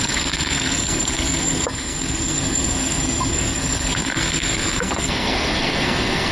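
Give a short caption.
Steady rush of flowing river water.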